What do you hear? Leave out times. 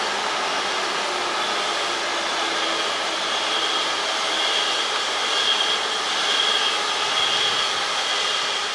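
ICE electric high-speed train running slowly past on curved track.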